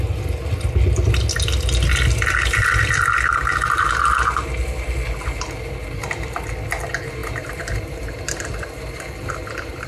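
Espresso pouring and dripping from the bottomless portafilter of a Flair 58 manual lever espresso maker into a glass as the lever is pressed. A louder hiss runs in the first half, then gives way to faint drips and ticks.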